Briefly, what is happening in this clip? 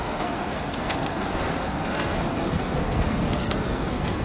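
A hiker's footsteps on a dirt forest trail, heard as scattered knocks and scuffs over a steady low rumble of noise on the microphone.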